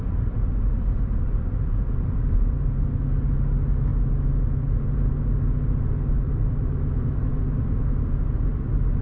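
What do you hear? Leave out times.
Car driving steadily along a road: even engine and road rumble.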